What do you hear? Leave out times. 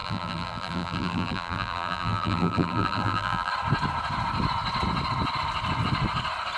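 O gauge model steam locomotive and coach running along garden-layout track, with steady wheel and motor noise.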